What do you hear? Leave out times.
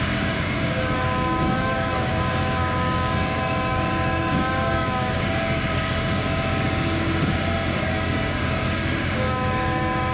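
Concrete boom pump truck's diesel engine running steadily, a constant drone with several held tones.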